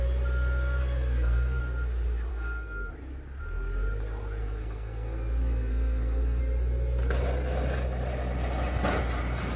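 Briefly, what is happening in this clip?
CAT 906 compact wheel loader's diesel engine running under load while it works a Metal Pless snow pusher.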